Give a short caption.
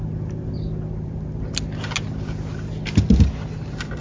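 Sharp plastic clicks of a blue quick-splice wire connector being squeezed shut with pliers and snapped closed, splicing the new brake light's ground wire.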